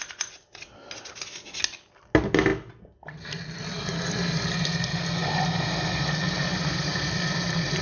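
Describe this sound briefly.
Toothbrush scrubbing a Suzuki GSF650 Bandit rear brake caliper in a stainless steel sink, in irregular scratchy strokes.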